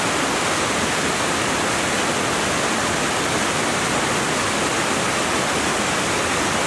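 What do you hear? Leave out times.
Whitewater rapids rushing over rocks at a waterfall, a loud, steady rush of water close to the microphone.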